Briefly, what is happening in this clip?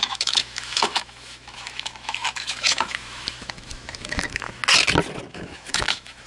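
Clear plastic packaging of an iPod touch box being handled and pulled open.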